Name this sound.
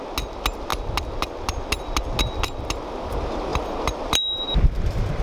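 hatchet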